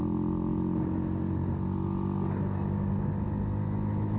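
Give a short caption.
A 70cc motorcycle engine running through an aftermarket exhaust at a steady cruising pace.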